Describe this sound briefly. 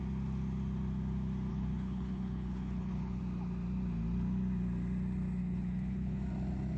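Sports car engines running at low speed as cars, among them an Alfa Romeo 4C Spider and a Ferrari 360 Modena, pull slowly through a junction one after another.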